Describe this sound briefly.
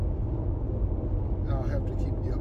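Steady road and engine rumble heard inside a moving car's cabin.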